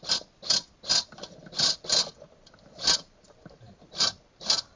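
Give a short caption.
Flexible-shaft drain cleaner spinning its cable inside a sink drain pipe, run in about a dozen short, uneven bursts with a harsh mechanical whirr each time.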